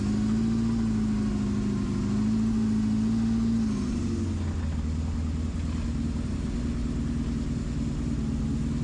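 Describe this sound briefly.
Engine of an FJ40-based off-road trial buggy heard from inside its open cab, working under load over rough ground. The revs climb, hold and drop back again and again.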